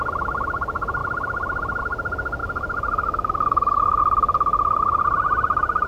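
Yosemite toads calling: long, fast-pulsed trills, each held at one steady pitch. Two trills at slightly different pitches overlap, the lower one taking over about halfway through and the higher one joining again near the end.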